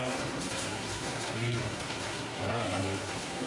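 A man's low voice speaking in short phrases with pauses between them, over a steady hiss of room noise.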